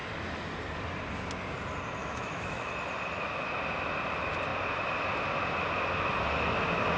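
DD51 twin-engine diesel-hydraulic locomotive hauling a container freight train toward the listener. Its engine and running noise grow steadily louder as it approaches, and a steady high whine joins in about two and a half seconds in.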